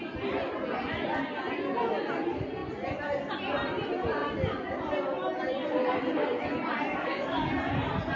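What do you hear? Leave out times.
Indistinct chatter of several people talking at once.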